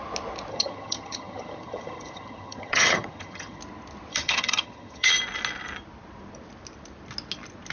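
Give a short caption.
Metal parts of an Abu Garcia Ambassadeur 5500C baitcasting reel and small stainless parts cups clinking and tapping as they are handled and set down on a wooden table.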